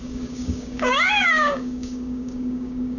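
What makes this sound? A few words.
cat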